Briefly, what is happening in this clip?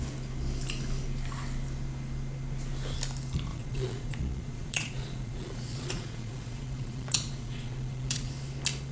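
A man chewing meat and farofa eaten by hand.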